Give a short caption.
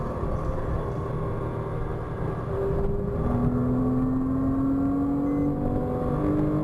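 Porsche Cayman 987.2's 2.9-litre flat-six, heard from inside the cabin under hard driving: it revs up through the gears, climbing in pitch and dropping back several times at the shifts and under braking.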